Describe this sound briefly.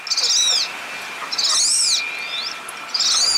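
Wood duck calling.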